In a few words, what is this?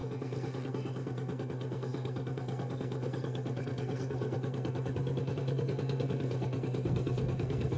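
model boat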